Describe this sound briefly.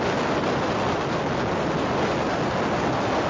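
Strong mountain wind of about 10 to 15 m/s blowing hard across the microphone, a loud, steady rush with slight rises and falls as it gusts.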